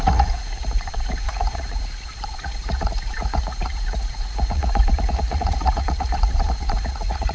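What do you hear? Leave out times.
Water moving around a submerged camera near a drainage outflow: a continuous low rumble with crackling and a steady hum.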